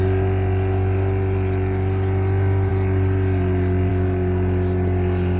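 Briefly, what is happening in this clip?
Boat's outboard motor running at a steady speed under way.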